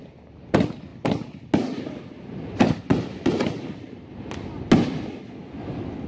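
Fireworks going off: about nine sharp bangs at uneven intervals, some coming in quick pairs, each with a short echo.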